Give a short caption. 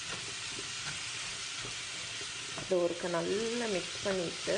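Sliced onions sizzling in hot oil in a stainless steel kadai, stirred with a wooden spoon: a steady frying hiss with light clicks of the spoon against the pan.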